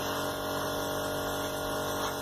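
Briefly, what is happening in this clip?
Air compressor motor running with a steady hum.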